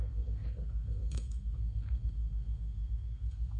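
Two people tasting soup from spoons: faint sipping and chewing, with a light spoon click about a second in, over a steady low room hum.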